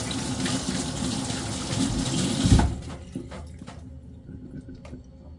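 Kitchen tap running into a stainless steel sink with a hand rinsed under the stream for about three seconds, then shut off abruptly. A few faint knocks follow.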